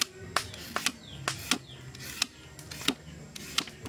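Julienne peeler scraping down a raw carrot in quick repeated strokes, each a crisp rasp as it cuts off thin strips, about three a second at an uneven pace.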